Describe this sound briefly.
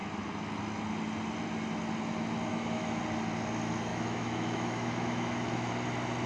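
Heavy diesel engines running steadily.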